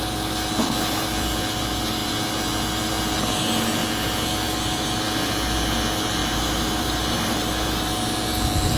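Cartridge-style tattoo machine running with a steady hum while shading skin. A short knock sounds near the end.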